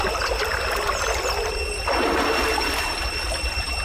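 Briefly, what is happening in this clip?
Stream water trickling.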